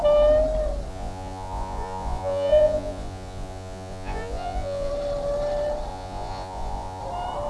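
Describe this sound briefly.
Farm windpump turning in the wind, its head mechanism giving a faint, regular squeak.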